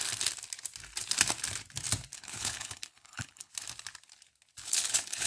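Crinkling and rustling of sticker sheets and their packaging being handled and unfolded: irregular crackles that ease off past the middle and start again near the end.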